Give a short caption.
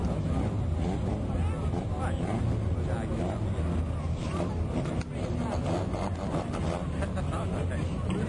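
Several banger racing cars' engines running and revving together as they race round the track, a dense steady drone whose pitch rises and falls.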